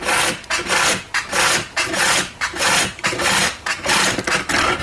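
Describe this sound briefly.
Hook tool cutting shavings from a wooden bowl turning on a pole lathe.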